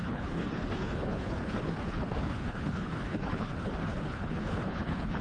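Steady road and wind noise of a car driving, a constant low rumble with no breaks.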